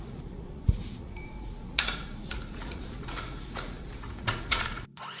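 A few light clicks and knocks, then an electric hand mixer switches on near the end: its motor whine rises quickly and settles to a steady pitch as the beaters start in the egg whites.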